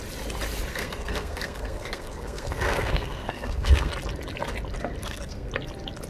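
Wooden spatula stirring thick chickpea gravy in a clay pot: faint wet slopping with small scrapes and ticks, and a soft thump about three and a half seconds in.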